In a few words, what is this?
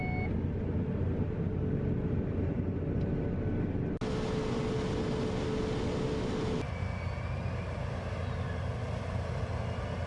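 combine harvester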